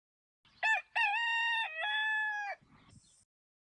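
A rooster crowing once, a full cock-a-doodle-doo: a short opening note about a second in, then a long held call that dips in pitch partway and ends just before the three-second mark.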